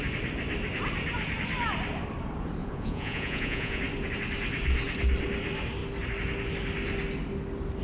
Soundscapes > Nature
Recorded in a densely-forested park during the day, some birds and general park ambience with some people chatting in a background. Recorded with Reynolds 2nd Order Ambisonics microphone, the audio file has 9 tracks, already encoded into B-Format Ambisonics. Can be encoded into binaural format.